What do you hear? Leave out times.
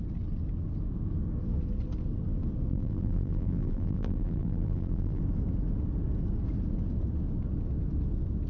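Cabin noise of an Airbus A330-900neo on final approach: a steady low rumble of its Rolls-Royce Trent 7000 engines and airflow past the fuselage.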